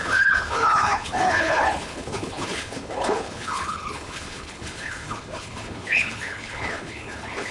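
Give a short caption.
Four-week-old Australian Shepherd puppies whining and yelping in short, high, sliding squeals.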